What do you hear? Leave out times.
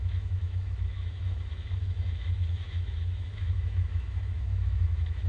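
Cabin cruiser under way.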